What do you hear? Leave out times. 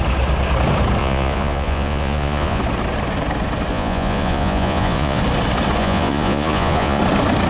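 Starchl U-1200 lorry-mounted drum wood chipper running and chipping logs fed by its crane: a loud, steady machine noise with a deep engine drone underneath.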